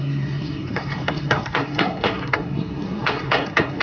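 Hammer blows through a wooden block onto the spoon gang of a Woods PL48 plug aerator, driving out a stuck, broken spoon. Two runs of quick, sharp knocks, about four a second: the first starts about a second in, the second near the end.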